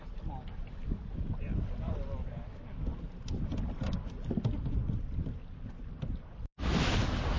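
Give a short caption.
Wind rushing on the microphone over the sound of a small boat trolling through waves.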